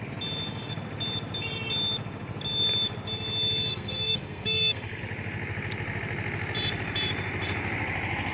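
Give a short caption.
A motorcycle engine running steadily.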